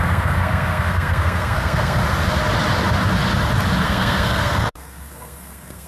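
Low, gusty rumble of wind buffeting the microphone outdoors, which stops abruptly about four and a half seconds in, leaving only a faint background.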